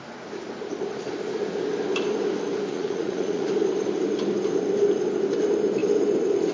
from/behind window, Mladinska, Maribor, Slovenia - soft rain, cafetiera
3 March 2014